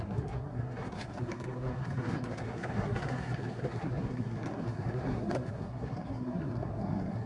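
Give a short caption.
Mitsubishi Lancer Evolution VI rally car at speed on gravel, heard from inside the cabin: the turbocharged four-cylinder engine running hard, its pitch rising and falling with the throttle and gears, with scattered knocks from stones striking the underside.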